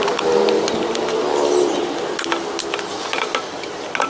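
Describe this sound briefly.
Scattered sharp clicks and taps of hard plastic being handled: white plastic pipe fittings pressed into holes in the wall of a black plastic tub, with a steady outdoor background hum underneath.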